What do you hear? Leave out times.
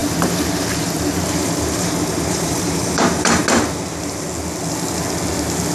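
Wooden spatula stirring sliced eggplant and zucchini in a non-stick frying pan, with scattered knocks and scrapes against the pan over a steady sizzle.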